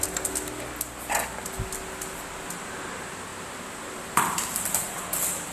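Small dog playing with a ball on a hard stone floor: scattered light clicks and taps, a low thump about a third of the way in, and a sharp knock about three quarters in, followed by a few more quick clicks.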